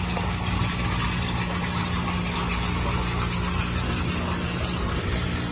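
A steady mechanical hum with an even hiss over it, running unchanged throughout.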